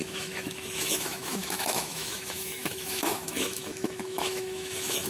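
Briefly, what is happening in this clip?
Cricket bat striking a leather ball in the nets: sharp cracks.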